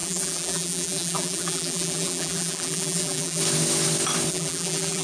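Diced onion sizzling steadily as it goes into hot vegetable oil in a frying pan, with a few light clicks of a spatula scraping it in from a bowl.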